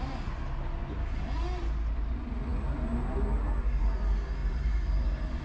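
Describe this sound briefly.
A 5-ton electric forklift truck moving with a load on its forks: a steady low rumble with a faint wavering whine over it.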